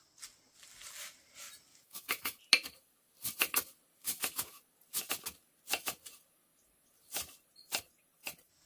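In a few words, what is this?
water tap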